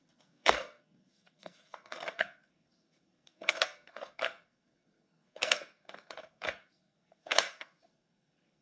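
Plastic clicks and clacks from a Play-Doh toy grill's lid and lever handle being pressed and worked: about a dozen short, sharp knocks in small groups, the loudest about half a second in.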